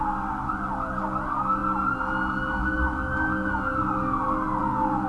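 A siren wailing, its pitch sliding slowly down, rising again about two seconds in, holding briefly, then falling once more, over a low steady drone.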